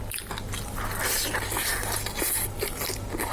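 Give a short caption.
Close-miked biting and chewing of crisp-crusted Xinjiang baked buns (kao baozi), with many small crunches and crackles of the crust, over a steady low hum.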